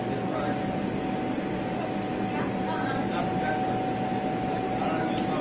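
Steady drone of electric blower fans keeping inflatables up, with a constant whine running through it, under faint background chatter of children's voices.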